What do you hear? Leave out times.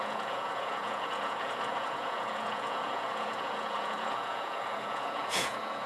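Drill press running steadily while a reamer in its chuck sizes the pin holes through a gear and slip clutch.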